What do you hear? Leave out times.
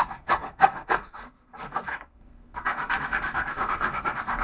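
Star-shaped wooden knob being hand-sanded with a round foam sanding pad.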